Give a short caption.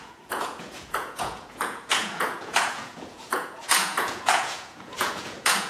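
Table tennis rally.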